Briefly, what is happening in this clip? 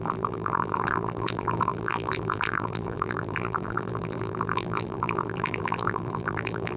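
Water at a rolling boil in a steel pot: steady bubbling made of many small, quick pops, over a low steady hum.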